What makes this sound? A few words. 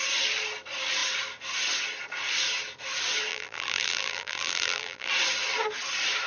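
sander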